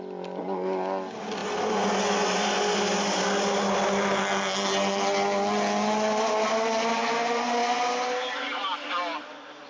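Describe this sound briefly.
Peugeot 106 hill-climb race car's four-cylinder engine revving hard as the car climbs, its pitch rising through each gear and dropping at the shifts.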